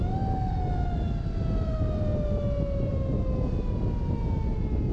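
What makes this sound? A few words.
siren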